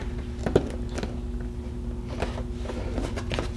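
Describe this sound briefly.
Hard plastic shell of a Harbor Freight auto-darkening welding helmet being handled and turned over: scattered light knocks and rubbing.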